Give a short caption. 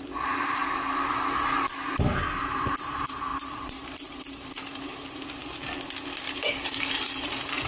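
Chicken and potato stew sizzling in a pan.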